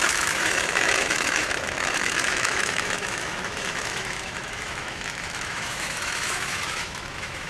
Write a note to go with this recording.
A senior is moving along the sidewalk with a walker missing two wheels producing this sound of metal scraping the concrete.